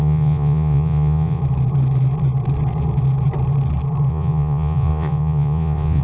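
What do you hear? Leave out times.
Steady low rumble of wind and road noise on a moving camera's microphone, without a break or change throughout.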